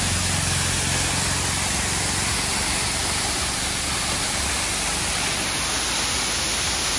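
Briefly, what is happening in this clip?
Steady rushing roar of a roadside waterfall.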